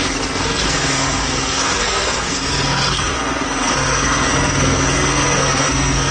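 Engine of a firewood processor running steadily while its splitter pushes a log through the wedge. Its pitch shifts slightly a few times.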